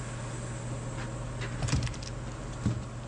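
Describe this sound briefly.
Steady low mechanical hum of workshop background noise.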